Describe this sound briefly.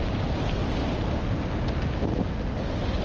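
Steady wind rush and rumble on the microphone from travelling at speed behind a four-dog team on a dirt track.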